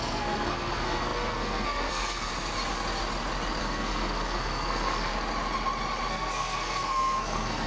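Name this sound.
diesel train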